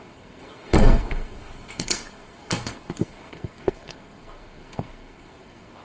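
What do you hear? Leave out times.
Steel tweezers clicking and tapping against small plastic LEGO bricks and the tabletop, with bricks being set down and pressed onto the model in irregular light clicks.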